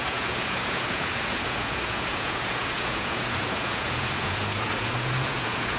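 Hail and rain falling heavily, a steady dense hiss and patter. A low hum joins in for a second or two about two-thirds of the way through.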